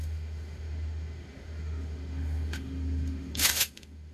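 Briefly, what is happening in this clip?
Tractor engine running as it goes along the road, a steady low drone.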